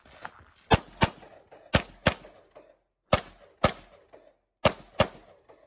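Compact carry pistol firing eight shots as four quick double-taps, about a second apart, each crack followed by a short echo.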